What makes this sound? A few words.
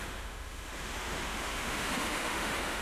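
sea waves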